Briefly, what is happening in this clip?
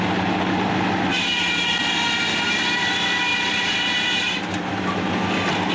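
Circular sawmill running: a steady machine hum from the saw and the log carriage on its rails.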